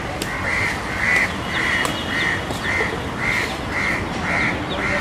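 A crow cawing in a long, even series, about two caws a second.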